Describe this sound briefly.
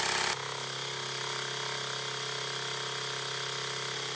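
Battery drill running steadily to shake a homemade wire-mesh soil screen (a power screener), the screen vibrating as dirt is sifted.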